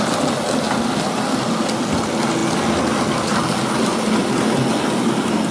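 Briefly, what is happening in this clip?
Model railway tank locomotive hauling a train of goods wagons along the track.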